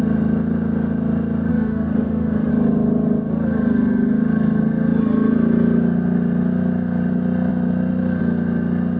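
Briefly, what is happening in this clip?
Can-Am Outlander ATV engine running at a steady trail-riding pace, its revs wavering a little and easing off briefly a couple of times.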